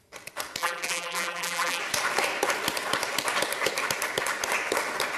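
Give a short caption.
Audience applauding.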